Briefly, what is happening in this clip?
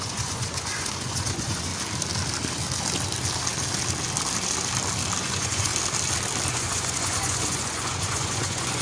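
Water pouring from a pipe spout into a hot spring pool, a steady splashing.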